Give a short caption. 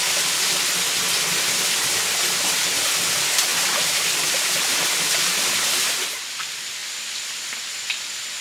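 Running water of a rocky forest stream rushing over stones, a steady rush.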